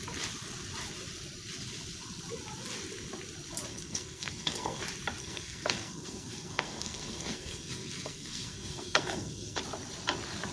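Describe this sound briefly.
Udon noodles and sausage frying softly in a nonstick pan while wooden chopsticks and a wooden spatula toss and stir them, with frequent light clicks and taps of the wood against the pan over the faint sizzle.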